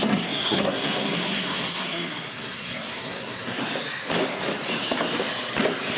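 Two R/C monster trucks racing over a concrete floor and wooden jump ramps: a steady run of motor and tyre noise with a high whine near the start, and several short knocks as they hit and land off the ramps.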